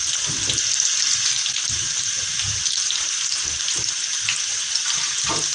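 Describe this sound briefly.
Potato and onion pakoras in gram-flour batter deep-frying in hot oil: a steady sizzle.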